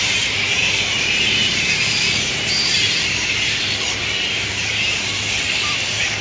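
Grey-headed flying fox colony at its daytime roost: many bats chattering and squealing at once in a continuous shrill squabble, with a few sharper squeaks about two and a half seconds in.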